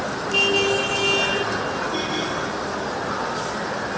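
Outdoor street and crowd noise with a vehicle horn-like tone sounding for about a second, starting half a second in, and briefly again about two seconds in.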